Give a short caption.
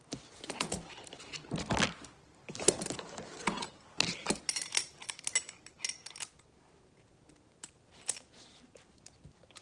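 Irregular metal clicks, clinks and light rattling as a small folding metal grappling hook is handled and turned in the hands.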